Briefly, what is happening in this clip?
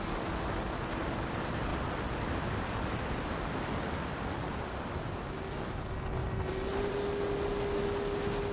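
Wind rushing steadily over the microphone of an Arrows Prodigy 1400mm electric RC plane in flight.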